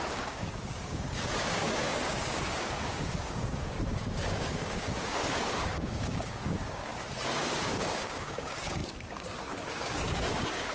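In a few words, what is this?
waves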